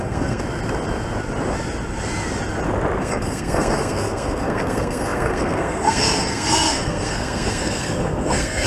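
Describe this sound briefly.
Electric ducted fan of a Freewing T-33 RC jet whining at low power as the model rolls on the runway, with wind rumbling on the microphone.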